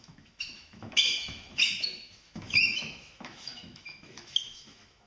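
Sharp knocks and short squeaks in four or five quick bursts from two people drilling Wing Chun at close range: arms meeting and striking, and feet shifting on the mat.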